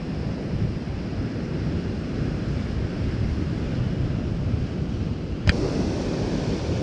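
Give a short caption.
Steady rumble of sea surf breaking on a rocky shore, mixed with wind buffeting the microphone.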